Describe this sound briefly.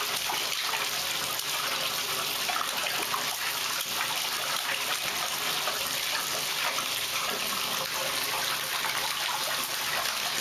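Steady rush of water running from a bathtub faucet, with a baby's hands splashing in the water of a plastic infant tub.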